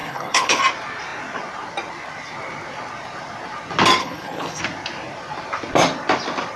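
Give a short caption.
Metal ladle stirring a curry in an aluminium pot, scraping and knocking against the pot's side in several sharp clinks.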